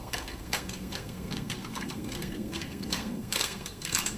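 Small metallic clicks and ticks as an Allen key is turned in the clamp bolt of a mountain bike's front brake lever to loosen it, scattered at first and coming in a quicker cluster near the end.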